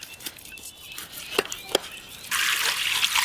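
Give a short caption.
Knife scraping scales off a raw milkfish on a steel tray: faint scattered scrapes and clicks.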